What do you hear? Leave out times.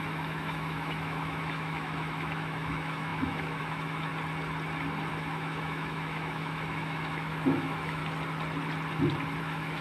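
Wheat-flour batter fritters deep-frying in hot oil, a steady sizzle, over the steady hum of an induction cooktop.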